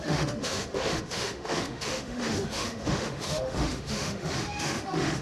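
A block of ice pushed back and forth by hand over the blade of a wooden ice shaver, scraping in quick, even strokes, a few a second, as it shaves ice.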